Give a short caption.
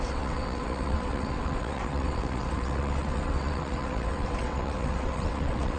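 Outdoor field ambience: insects droning steadily, over a low rumble of wind.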